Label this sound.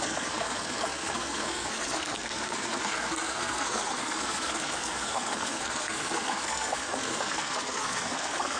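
stream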